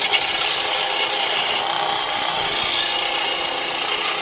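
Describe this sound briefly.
Wood lathe turning a wooden blank while a hand-held turning chisel cuts into it: a continuous hissing scrape over the steady hum of the lathe's electric motor, broken by a few brief gaps.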